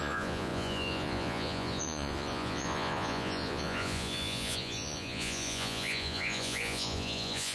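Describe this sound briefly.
Outdoor garden ambience: a steady background hiss with small birds chirping now and then in short high calls.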